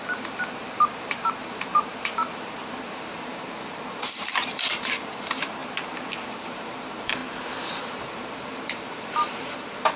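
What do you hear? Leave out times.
Keypad beeps from a Samsung Omnia II mobile phone as a phone number is dialled.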